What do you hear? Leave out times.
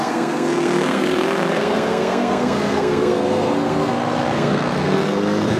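Sports car engines accelerating hard through the gears, the engine pitch climbing and falling back sharply at each upshift, several times over.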